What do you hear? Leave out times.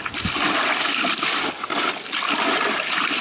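Wet laundry being handled in plastic basins: cloth rubbing and squelching, with water dripping and splashing.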